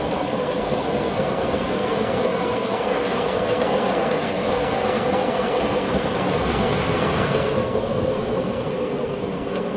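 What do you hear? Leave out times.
Gas wok burner running with food sizzling in the wok.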